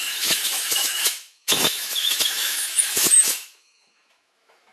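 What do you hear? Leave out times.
Compressed-air blow gun blowing out the freshly oiled threaded bolt holes of an arbor press.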